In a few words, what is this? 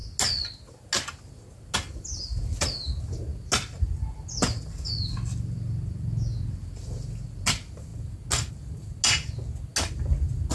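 hoe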